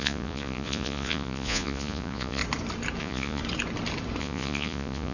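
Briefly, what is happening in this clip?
People chewing bites of soft cake, with many small scattered mouth clicks and smacks.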